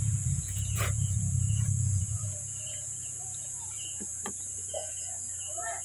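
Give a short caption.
Steady high-pitched insect drone.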